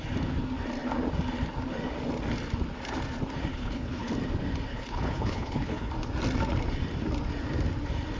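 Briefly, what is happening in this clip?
Mountain bike rolling over a dirt singletrack, heard through a handlebar-mounted camera: a steady low rumble of wind on the microphone and tyres on dirt, with many small knocks and rattles from the bike over bumps.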